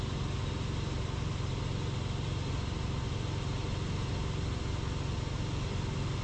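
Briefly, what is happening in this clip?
Helicopter in flight: loud, steady rotor and engine drone that is heaviest in the low range, with a steady hum above it and no change in pitch.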